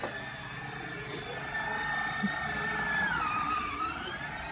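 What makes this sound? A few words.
ride-on toy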